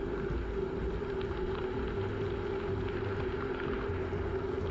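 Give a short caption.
Bicycle tyres rolling over a gravel road, with wind on the microphone and small stones ticking against the bike.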